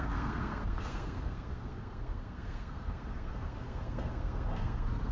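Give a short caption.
City street traffic: motor vehicles running and passing.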